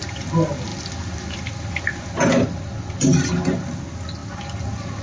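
Raw banana slices frying in hot oil: a steady sizzle with small crackling pops, and two louder bursts of sizzling about two and three seconds in, as more slices go into the oil.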